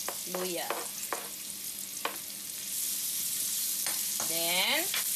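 Sliced garlic and ginger frying in hot oil in a metal pan, the sizzle growing louder about three seconds in. A metal spatula stirs them, clicking and scraping against the pan several times.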